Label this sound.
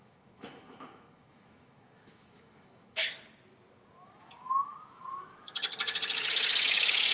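wood lathe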